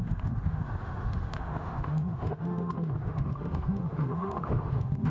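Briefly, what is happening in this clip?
Underwater noise picked up by a diver's camera.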